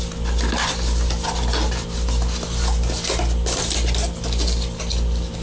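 Small cardboard product boxes being handled and opened: scattered light taps, scrapes and rustles, a cluster of sharper clicks about two and a half to three and a half seconds in. Underneath runs a low hum that pulses about one and a half times a second.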